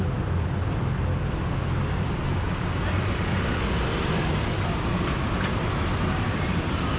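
Steady road traffic noise with a continuous low engine rumble from passing vehicles.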